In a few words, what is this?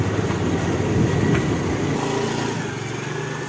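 scooter engine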